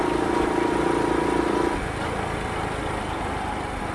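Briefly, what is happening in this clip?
Honda Super Cub 50 (AA01, carburettor) with its 49cc air-cooled four-stroke single running steadily under way at low speed.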